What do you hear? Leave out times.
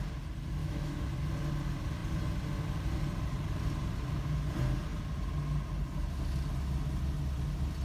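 A 6.2-litre GM L99 V8 (LS3 family), just started, running steadily at idle.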